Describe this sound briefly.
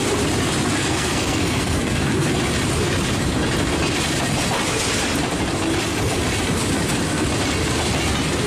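Freight train of boxcars and covered hopper cars rolling past at a steady pace, its steel wheels clattering and rumbling on the rails.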